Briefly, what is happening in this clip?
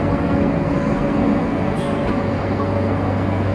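A vehicle running with a steady mechanical hum over continuous noise.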